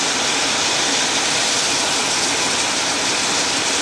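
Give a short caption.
AH-64D Apache attack helicopters running on the ground: a steady, unchanging turbine rush with a faint whine.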